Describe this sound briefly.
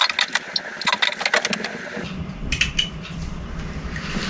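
A quick run of light metallic clicks and taps as a bare metal fuel tank is set down onto a motorcycle frame and shifted into place.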